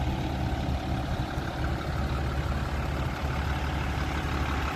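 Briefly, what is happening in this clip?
Isuzu FRR110-260 truck's diesel engine idling steadily.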